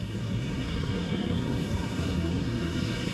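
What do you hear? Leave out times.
A procession of motorcycles riding past, their engines running.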